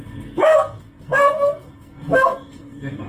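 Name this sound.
dog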